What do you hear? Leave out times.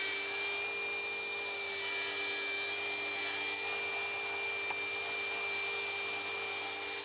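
Portable jobsite table saw running and ripping a white PVC board, with a steady motor whine and the sound of the cut.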